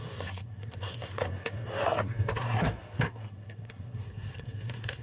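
Die-cutting plates and cardstock being handled and taken out of a Big Shot die-cutting machine: scattered light clicks and clacks with some paper rustling, and two sharper knocks close together about two and a half seconds in.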